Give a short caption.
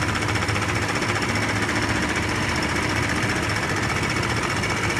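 Automatic FIBC loop-attaching sewing machine stitching a blue webbing loop onto woven bulk-bag fabric: a fast, steady rattle of needle strokes with a high whine.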